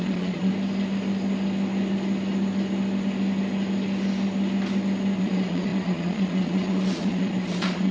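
A steady hum with one strong low tone and an even hiss above it, holding level throughout, like a room appliance running.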